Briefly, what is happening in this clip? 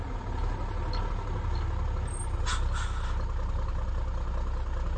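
Diesel engine of a piece of compact earthmoving equipment running loudly.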